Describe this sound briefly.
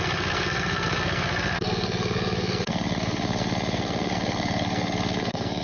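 Small engine-driven water pump running steadily while draining a pond through a hose, its tone shifting a few times. Several sharp knocks stand out over the drone.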